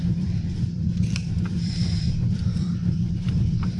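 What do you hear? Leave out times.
Scissors snipping paper, a scattering of short sharp cuts, over a steady low hum.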